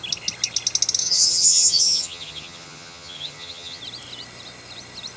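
Small bird singing: a run of high ticks that speeds up into a short, loud buzzy jangle, followed by scattered short high chirps.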